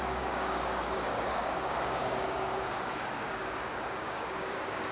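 Boeing 747-400 freighter's four jet engines running at taxi power as it rolls slowly past: a steady rushing noise with a steady whine, a little louder in the first few seconds.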